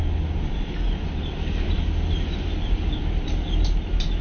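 Steady low rumble of a moving car's engine and tyres on a wet road, heard from inside the cabin, with a few faint high chirps in the middle.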